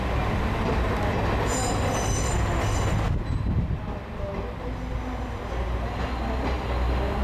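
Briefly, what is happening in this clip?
JR West KiHa 120 single-car diesel railcar rolling slowly over the station pointwork, its diesel engine rumbling steadily.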